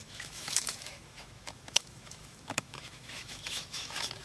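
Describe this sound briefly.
Wooden sticks being handled and lashed together with a bark strip: scattered knocks of wood on wood, scraping and rustling of the tie.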